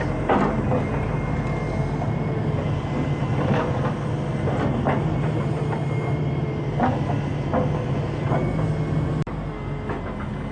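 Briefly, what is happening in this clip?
Wheeled excavator's diesel engine running steadily under load while it digs, with irregular clanks and knocks from the bucket and soil.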